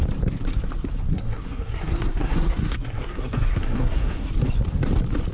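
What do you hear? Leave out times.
Mountain bike clattering down a rocky trail: tyres knocking over stones and the bike rattling in quick, irregular knocks, over a steady low wind rumble on the microphone.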